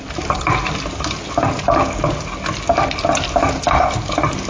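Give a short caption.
A wooden spoon stirring pasta coated in egg yolk, butter and pecorino cream in a stainless steel pot.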